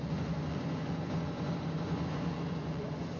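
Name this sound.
bus engine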